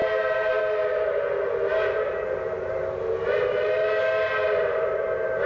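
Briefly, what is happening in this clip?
Crosby chime whistle blowing long sustained blasts that sound a chord of several notes. The pitch sags and swells back several times as the whistle is eased off and opened up again.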